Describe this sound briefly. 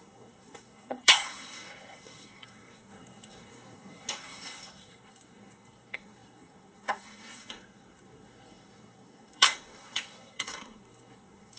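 Spoon and chopsticks knocking and scraping against a metal pot, a small bowl and a ceramic plate while soup is ladled out and kimchi picked up: scattered sharp clinks.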